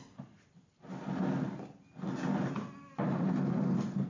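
Plastic chair knocking and scraping on a concrete floor as a toddler pushes it, in several separate bursts. A steadier noise sets in abruptly about three seconds in.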